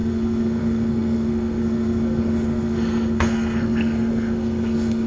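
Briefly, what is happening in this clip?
A steady mechanical hum, even in pitch, with several sharp clicks at irregular intervals.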